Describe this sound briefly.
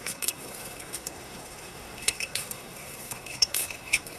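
Screws being undone from a sheet-metal equipment cover.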